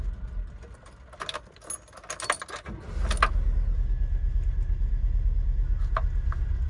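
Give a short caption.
Volkswagen Vanagon engine on a cold start: keys jangling at the ignition.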